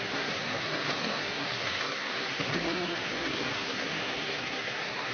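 Steady hiss of hall background noise with indistinct voices murmuring.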